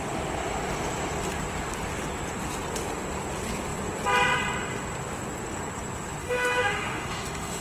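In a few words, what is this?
horn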